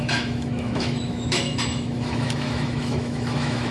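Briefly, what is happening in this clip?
Steady low electrical hum of a supermarket's refrigerated meat display case.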